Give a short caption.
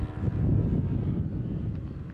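The engine of an OK Model Super Chipmunk 45 radio-controlled airplane buzzing in flight.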